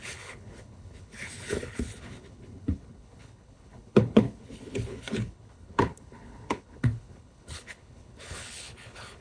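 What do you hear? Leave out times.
A rigid cardboard box being opened by hand.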